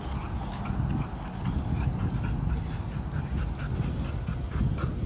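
A dog panting from exertion as it runs, with quick footfalls and a strong low buffeting rumble from the moving phone.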